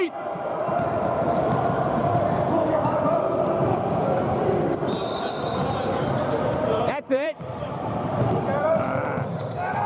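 Basketball game on a hardwood gym floor: the ball bouncing on the dribble amid voices echoing in the large hall, with two short high squeaks, one at the start and one about seven seconds in, typical of sneakers on the court.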